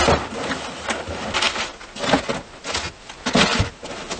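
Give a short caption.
Hands rummaging through loose packing peanuts in a cardboard box: rustling with irregular clicks and knocks, some louder, as a sheet-metal plate is handled among them.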